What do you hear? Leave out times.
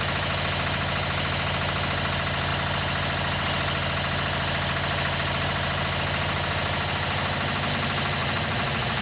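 Lombardini LDA 97 air-cooled single-cylinder diesel of a Pasquali 945 tractor idling steadily after a cold start, with a knocking diesel beat.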